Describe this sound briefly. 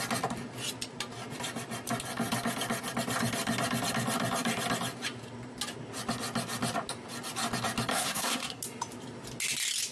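Utility knife blade sawing back and forth through glued wooden dowels, cutting them off: a fast, rasping scrape in long runs with short pauses between.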